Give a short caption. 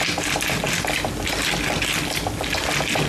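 Half an orange twisted back and forth on a ribbed ceramic citrus reamer: fast, scratchy grinding of the fruit's flesh and peel against the cone, in runs of strokes broken by short pauses.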